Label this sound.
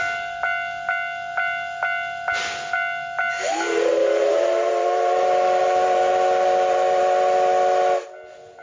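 steam locomotive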